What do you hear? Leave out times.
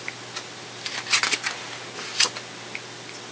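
Paper pages of a printed catalog being turned and handled: a handful of short, faint rustles and flaps, with a low steady hum underneath.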